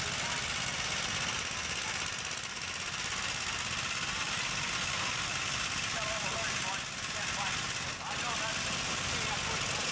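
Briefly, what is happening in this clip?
Small Gravely tractor engine running steadily as a custom Gravely grader works a dirt road, with faint voices in the background.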